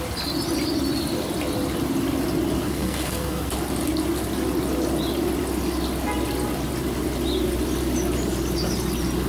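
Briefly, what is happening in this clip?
Garden birds chirping now and then over a steady low rushing background.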